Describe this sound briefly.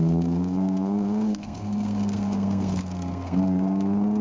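BMW E36 M3's straight-six engine heard from inside the cabin, revving up hard under acceleration, easing briefly.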